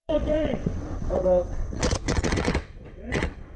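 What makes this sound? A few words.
airsoft rifle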